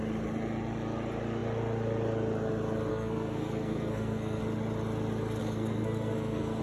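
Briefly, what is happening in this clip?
Lawn mower engine running steadily under load while mowing, its drone holding an even pitch.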